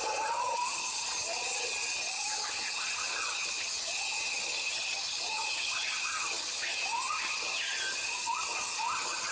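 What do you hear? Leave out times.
Forest ambience.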